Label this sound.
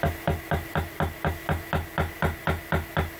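mallet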